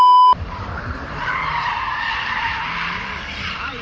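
A loud, steady beep lasting about half a second, then a car's tyres skidding continuously as it spins doughnuts in a burnout, with its engine rumbling underneath.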